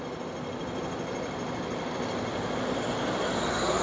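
City street traffic noise: a steady rumble and hiss of passing vehicles that swells slowly.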